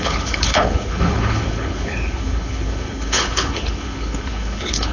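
Latch clicks and the metal side access door of a Sany SY135C Pro excavator's pump compartment being opened, over a steady low rumble.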